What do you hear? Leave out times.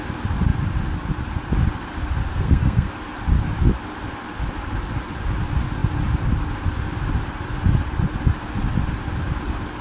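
Steady background hum and hiss with irregular low rumbling, like air moving across a microphone.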